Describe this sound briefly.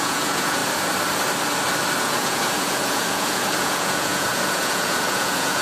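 Belt-driven industrial centrifugal blower running steadily, drawing moist air from a humidifier: a loud, even rush of air with a few steady hums from the motor and fan.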